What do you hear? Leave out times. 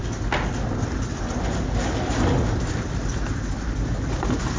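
Steady, fairly quiet room noise of a large, busy hall.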